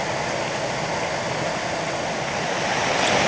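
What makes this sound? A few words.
waterfall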